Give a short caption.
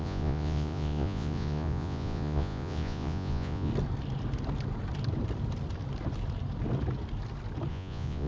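Rain hitting the windscreen of a small car, heard from inside the moving car as a dense run of fine ticks over a steady low road and engine rumble.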